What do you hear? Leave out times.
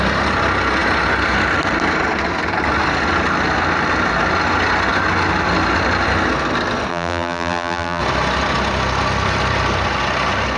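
Truck engine running steadily.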